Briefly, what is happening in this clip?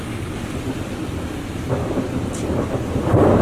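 Thunder rumbling over steady rain.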